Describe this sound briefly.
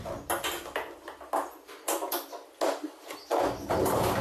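Handling sounds of a solar panel cable being routed and pressed along a metal roof rack: irregular clicks, knocks and rustling.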